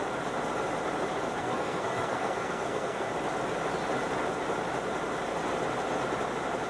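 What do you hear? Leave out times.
TU4 narrow-gauge diesel locomotive idling at a standstill: a steady engine drone with a faint steady high whine.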